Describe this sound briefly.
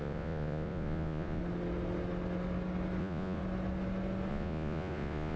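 Peugeot 306 S16's 2.0-litre 16-valve four-cylinder engine under track driving, heard from inside the cabin over road and wind noise.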